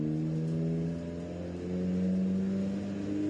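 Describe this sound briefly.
Iveco Daily 35-8 van's diesel engine and custom-fabricated exhaust, heard from inside the cab while pulling under throttle.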